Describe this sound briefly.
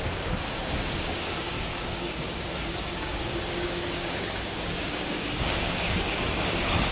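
Pond aerators churning and splashing the water, a steady rushing noise, with a low steady hum underneath.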